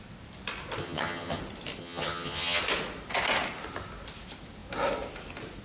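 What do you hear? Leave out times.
Scattered clicks and soft knocks from a piano accordion being handled, with no tune played: keys, register switches and the strap and bellows fittings rattling as it is settled into place.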